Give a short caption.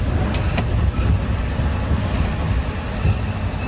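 Scania V8 truck on the move: a steady, heavy low rumble of engine and road noise, with a few light clicks and rattles over it.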